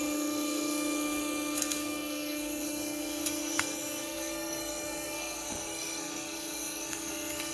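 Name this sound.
hydraulic baler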